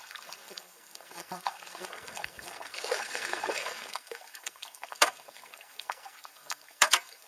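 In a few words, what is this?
kayak paddle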